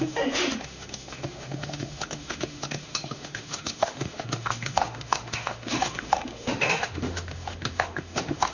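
A utensil beating cake batter by hand in a bowl, clicking against the bowl's sides in a quick, uneven rhythm.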